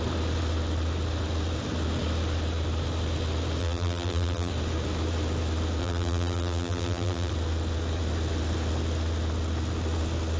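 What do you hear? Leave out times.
Cessna 140A's small flat-four piston engine and propeller running at a steady, loud drone.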